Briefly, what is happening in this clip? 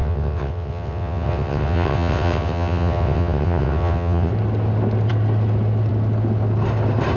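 Komatsu GD655 motor grader's diesel engine running steadily under load while the blade grades gravel back onto the road, with a few brief knocks and rattles.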